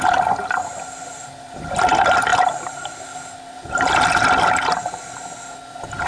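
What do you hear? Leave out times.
Underwater scuba breathing.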